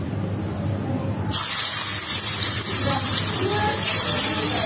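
Chopped onion dropped into hot oil in a frying pan, sizzling loudly: the sizzle starts suddenly about a second in and then holds steady.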